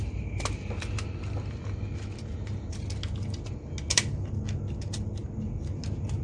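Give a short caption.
Scattered sharp clicks and light knocks of hard plastic as the DJI Spark remote controller's clipped-in top shell is worked loose and lifted off by hand, over a steady low hum.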